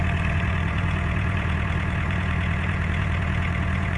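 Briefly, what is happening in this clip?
VW 1.6-litre four-cylinder diesel engine idling steadily, freshly rebuilt with its injection pump timing newly set.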